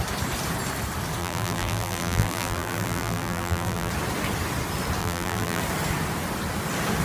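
Heavy rain mixed with small hail falling on a lawn, street and house, a steady dense hiss with a few faint ticks.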